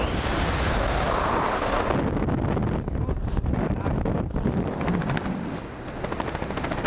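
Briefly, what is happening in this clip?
Freefall wind rushing hard and steadily over a skydiver's camera microphone.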